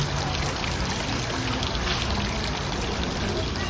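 Steady splash and trickle of a fountain's water falling into its stone basin.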